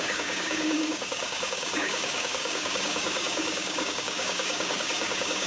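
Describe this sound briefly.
Metal lathe running steadily, its chuck spinning a brass cylinder blank while it is drilled from the tailstock.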